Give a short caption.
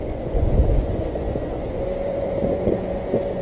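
Twin brushless electric motors with 6x4 propellers droning on a radio-controlled plane flying overhead.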